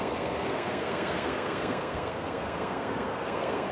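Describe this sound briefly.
Shallow river rushing steadily over rocks in a riffle.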